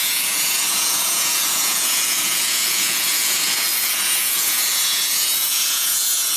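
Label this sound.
gas torch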